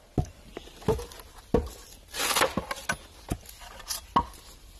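A shake being split from a western red cedar block with a froe: a string of sharp knocks and cracks, with a short tearing crackle about halfway through as the shake comes away.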